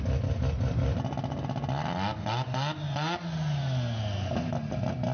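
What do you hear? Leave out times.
Mazda RX-7's rotary engine running with a fast, choppy pulsing.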